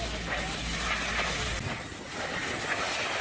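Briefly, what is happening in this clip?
High-pressure washer lance spraying water against a truck's cab and wheel arch: a steady hiss and spatter of the jet on the panels.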